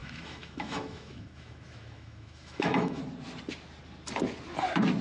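A 3/4-inch wrench on the jam nuts of a baler's stuffer trip arm adjusting rod, giving a handful of irregular knocks and clinks as the nuts are worked loose.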